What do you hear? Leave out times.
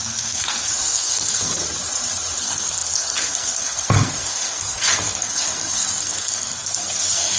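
Liquid blended spice mixture being poured into hot oil and onions in a metal pot, sizzling and bubbling steadily as it is stirred with a wooden spatula.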